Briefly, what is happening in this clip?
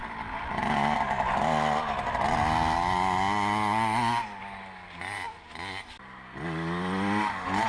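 Children's mini motorbike revving as it is ridden.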